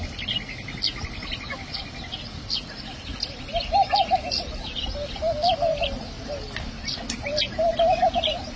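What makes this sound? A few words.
dove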